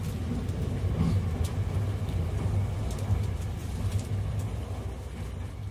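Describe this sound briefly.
Cabin running noise of a JR West 681 series electric train.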